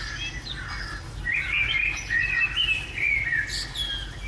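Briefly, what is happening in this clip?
Dawn chorus: Eurasian blackbirds singing.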